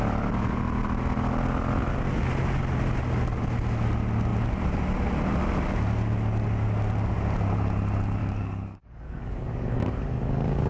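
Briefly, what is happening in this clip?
Yamaha MT-07's parallel-twin engine through an Akrapovic 2-into-1 carbon exhaust, pulling hard up through the gears: the pitch rises in repeated sweeps and drops back at each shift.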